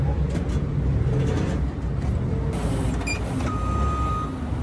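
Forklift engine running with a steady low rumble. Its reverse beeper gives one long beep about three and a half seconds in and another near the end.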